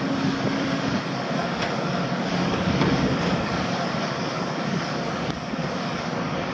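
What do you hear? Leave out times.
Cat 352F demolition excavator running under load, its C13 diesel and hydraulics giving a steady hum that drops in and out, while its hydraulic crusher jaws break concrete with a few sharp cracks.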